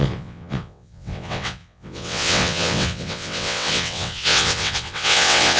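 Crinkly plastic sweet bags rustling and crinkling as they are handled. It starts as a few scattered rustles, becomes steady crinkling about one and a half seconds in and gets louder near the end.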